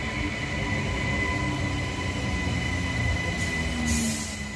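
Queensland Rail electric multiple-unit commuter train running slowly beside the platform: a steady low rumble with a steady high whine. A short burst of air hiss comes about four seconds in.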